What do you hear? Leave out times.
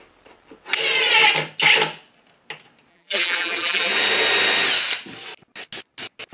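Erbauer EXT brushless cordless drill driving screws to fix a metal louvred vent grille. It runs in short bursts.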